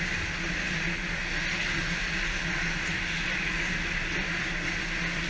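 Steady ice-arena ambience: a constant hum and hiss, with a few faint clicks as play moves toward the net.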